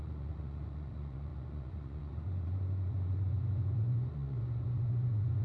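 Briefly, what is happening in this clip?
Car engine idling at crawling speed.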